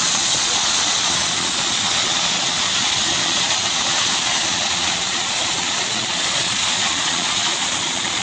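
Water jets of a large park fountain splashing steadily into the stone basin.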